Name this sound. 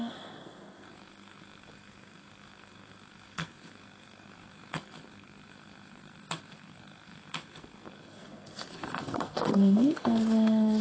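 craft awl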